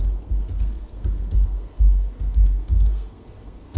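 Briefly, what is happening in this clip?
Typing on a computer keyboard: a run of irregular keystrokes with short pauses, each a dull thud with a light click, as a password is keyed into a login field.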